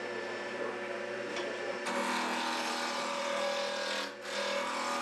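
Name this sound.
wood lathe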